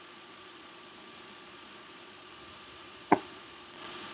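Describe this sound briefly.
Low steady room hiss with a faint steady whine.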